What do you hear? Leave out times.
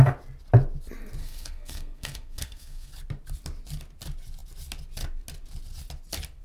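A deck of Lenormand cards being shuffled overhand by hand.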